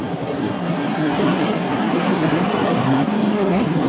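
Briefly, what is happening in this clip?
Ocean surf breaking and washing against the rocks, with wind buffeting the microphone.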